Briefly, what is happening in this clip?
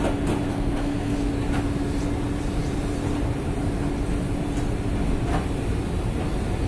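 Steady, loud machinery noise aboard a ship.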